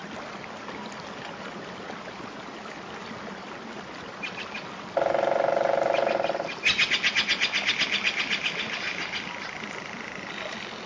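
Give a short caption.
A steady background of running water with birds calling over it.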